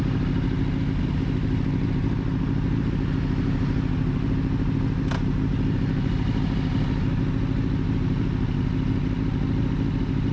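Motorcycle engine running at a steady speed, its pitch holding even, with a single sharp click about five seconds in.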